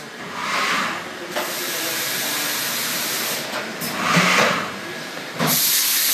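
Heller BHZ 07 CNC machining centre running with a loud steady hiss. The hiss stops twice for a second or so, and in each gap a machine whine rises and falls in pitch.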